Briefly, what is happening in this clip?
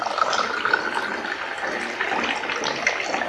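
Lemon juice poured from a height in a thin, steady stream into a glass tumbler, splashing as it fills.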